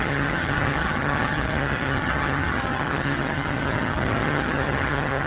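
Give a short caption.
Aosenma CG035 quadcopter's motors and propellers running with a steady multi-tone whine.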